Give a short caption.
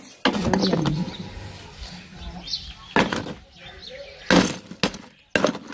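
Wooden pole pounding and breaking ice inside a metal tin, crushing it for an ice-and-salt freezing layer.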